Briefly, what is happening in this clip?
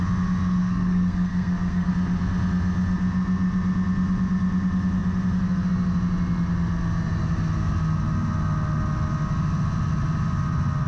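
Snowmobile engine running continuously while riding along a trail.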